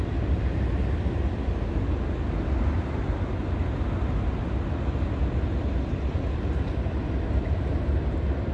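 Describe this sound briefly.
Norfolk Southern 11Z intermodal freight train rolling across a concrete arch viaduct, heard as a steady low rumble with no horn or separate clanks.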